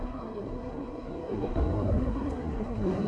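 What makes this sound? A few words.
train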